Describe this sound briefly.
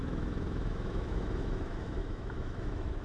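Motorcycle engine running steadily at riding speed, under a constant rush of wind noise on the rider's microphone.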